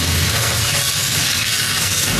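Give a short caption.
Onions and ginger-garlic paste sizzling in oil in a stainless steel kadai on low heat, stirred with a wooden spatula.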